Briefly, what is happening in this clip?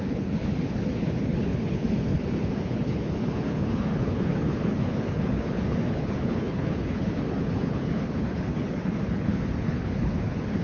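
Ocean surf breaking, a steady low rushing noise, with wind rumbling on the microphone.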